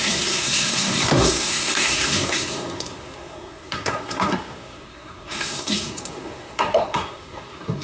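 Kitchen tap running onto a plastic lid in a stainless steel sink, with one sharp knock about one and a half seconds in; the water fades out about three seconds in. After that come a few short clatters and knocks of plastic containers being handled in the sink.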